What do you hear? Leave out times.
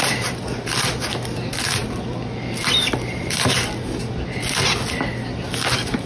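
Chef's knife slicing scallions on a plastic cutting board.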